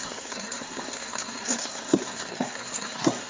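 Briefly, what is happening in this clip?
African pygmy hedgehogs scuffling against each other and their bedding while mating.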